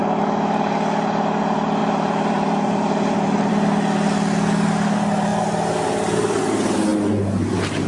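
An engine running with a steady drone, its tone shifting about six and a half seconds in.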